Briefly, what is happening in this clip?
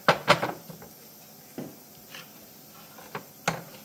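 About a dozen sharp, irregular knocks and clicks of objects being handled and set down.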